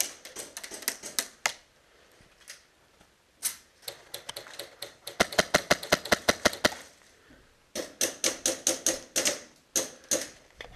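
Ares Amoeba AM-013 (Honey Badger) airsoft rifle with a PolarStar Jack HPA engine firing several strings of rapid shots. The loudest and fastest burst comes about halfway through, with shorter strings before and after.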